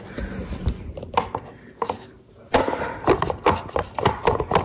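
Hard plastic cup holder on a folding camp rocking chair being handled and knocked against its mounts: scattered light clicks, then from about three seconds in a quick run of sharp knocks, several a second.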